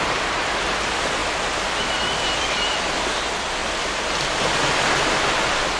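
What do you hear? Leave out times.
Ocean waves breaking and washing up a sandy beach: a steady hiss of surf that swells a little now and then.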